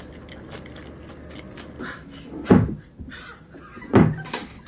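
Eating sounds: a metal spoon and fork lightly clicking and scraping on a glass plate of kimchi fried rice, with chewing. Two heavier, deep thumps come about two and a half seconds in and again a second and a half later.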